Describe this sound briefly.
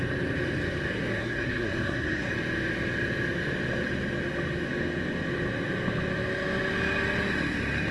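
Motorcycle engine running at road speed under a steady rush of wind, its pitch sliding gently up and down as the throttle is rolled on and off.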